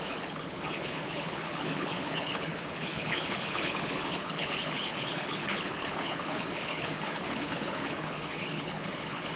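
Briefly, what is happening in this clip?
H0-scale model railway wagons rolling past close by: a steady rolling rumble of metal wheels on the track with a high, wavering squeal over it.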